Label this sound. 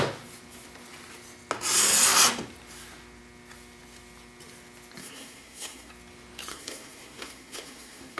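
wood scraper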